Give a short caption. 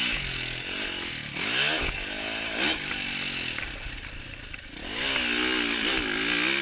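Yamaha SR500 single-cylinder four-stroke motorcycle being ridden hard, its engine note climbing and dropping over and over as the throttle opens and closes.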